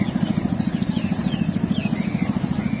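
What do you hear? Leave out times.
A small boat's engine running steadily with a fast, even chugging beat.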